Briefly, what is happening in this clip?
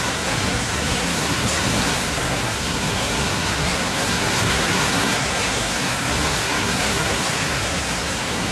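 Steady wind and sea-wave noise.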